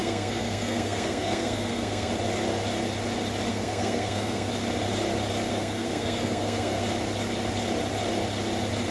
Table Fan
wind, machine, blow, fan, blowing, air